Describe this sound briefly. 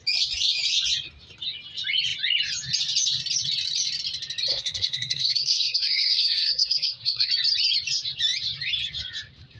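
A flock of cockatiels chirping and calling without pause, many short high calls overlapping into a continuous chatter.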